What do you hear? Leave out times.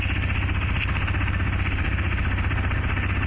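ATV engine running steadily and loudly close to the microphone while riding over snow.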